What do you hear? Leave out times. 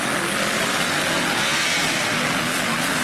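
Several enduro dirtbike engines revving hard and unevenly, their pitch repeatedly rising and falling as the bikes struggle to climb through deep mud.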